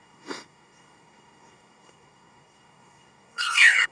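A cow elk call being blown: one short, loud mew near the end that falls in pitch, imitating a cow elk. A brief breath-like sound comes about half a second in.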